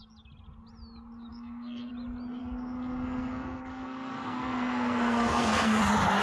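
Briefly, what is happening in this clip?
A first-generation Toyota MR2 hillclimb car driving past at a gentle pace, its engine holding one steady note.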